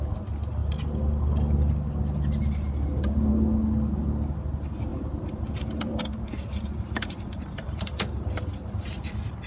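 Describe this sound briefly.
Metal wrench and rubber serpentine belt being worked over an engine's pulleys and tensioner, giving a few scattered clicks and knocks. A low, wavering hum runs under it.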